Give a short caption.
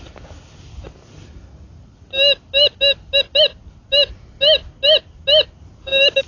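Minelab Gold Monster metal detector sounding a target.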